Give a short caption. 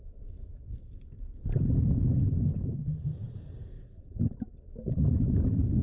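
A scuba diver breathing through a regulator underwater, heard through the camera housing.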